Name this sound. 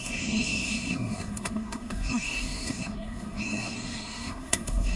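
falcon chick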